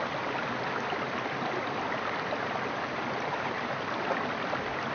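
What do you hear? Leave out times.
Shallow woodland stream flowing, a steady rush and trickle of water over riffles.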